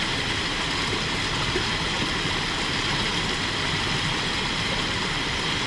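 Water rushing steadily over the rocks and small cascades of a stream.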